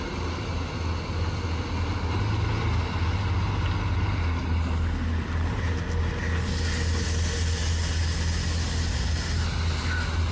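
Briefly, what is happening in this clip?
Road traffic with trucks passing: a steady low rumble.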